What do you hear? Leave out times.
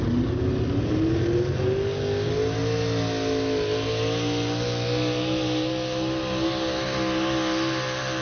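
Pulling pickup truck's engine at full throttle hauling a weight-transfer sled.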